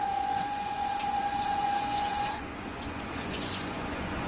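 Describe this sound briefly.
Kitchen water tap running into a stainless steel sink, the tap giving a steady whistling tone over the splash of water.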